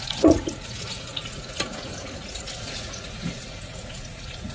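Chicken drumsticks deep-frying in hot oil, sizzling and crackling steadily. There is a sharp knock about half a second in and a smaller click near two seconds.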